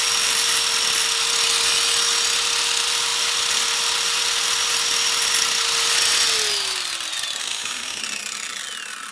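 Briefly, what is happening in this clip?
Electric angle grinder switched on, its motor whine rising quickly to a steady pitch as the disc grinds at the steel weld bead holding a microwave oven transformer's laminations to its base, with a harsh grinding noise.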